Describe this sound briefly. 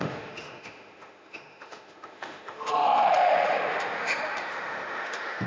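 Table tennis rally: sharp clicks of the plastic ball off the paddles and the table, scattered through.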